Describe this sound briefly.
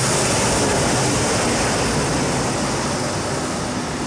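Gulfstream business jet's twin Rolls-Royce BR710 turbofans running as it taxis, a steady jet rush with a whine.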